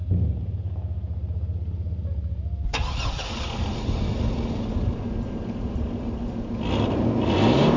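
Chevy Blazer SUV engine running with its stock exhaust still intact. A low steady rumble changes suddenly about two and a half seconds in to a fuller engine sound, and the engine is revved once, its pitch rising and falling, in the last few seconds.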